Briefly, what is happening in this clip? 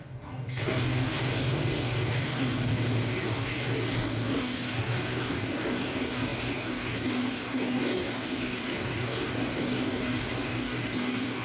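A couple of sharp knocks early.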